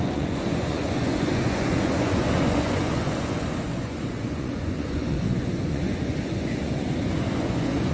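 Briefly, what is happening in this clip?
Ocean surf breaking on a beach: a continuous rush of waves that swells and eases, with two louder surges.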